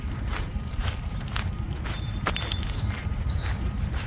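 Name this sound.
footsteps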